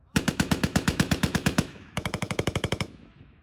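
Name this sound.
machine gun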